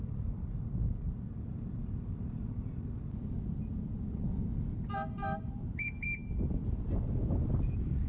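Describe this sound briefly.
A 7½-inch gauge miniature train rumbling steadily along the track.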